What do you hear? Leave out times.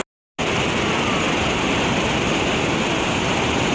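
Steady rush of a fast-flowing, flooded river.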